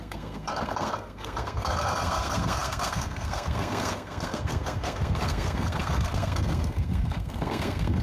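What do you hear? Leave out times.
Crispy dried fruit and vegetable chips poured from a plastic snack bag onto a stainless steel tray: a dense, irregular rattling clatter of the hard pieces hitting the metal and each other, with the bag crinkling.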